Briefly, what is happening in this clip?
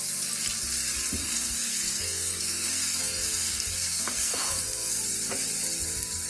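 Baby spinach and asparagus sizzling in olive oil in a frying pan, stirred with a wooden spatula, with a few light knocks of the spatula against the pan.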